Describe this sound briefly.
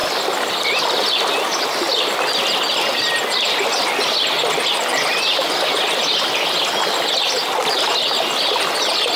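Stream water rushing and gurgling over rocks in a steady wash, with small birds chirping over it throughout.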